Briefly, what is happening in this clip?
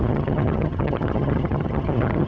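Wind rushing over a helmet-mounted camera's microphone on a moving motorcycle, with the engine and the tyres on loose gravel beneath it. Steady, with small swells in loudness.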